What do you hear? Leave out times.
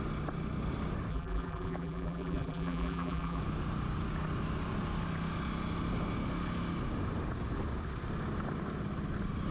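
Motorcycle engine running steadily at low speed, heard from the rider's seat, under an even rush of wind and road noise.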